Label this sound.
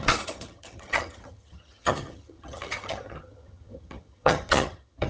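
door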